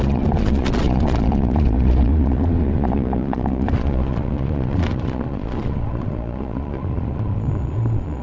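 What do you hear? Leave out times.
A car's engine running and tyres rolling over a rough, partly unpaved mountain road, heard from inside the car.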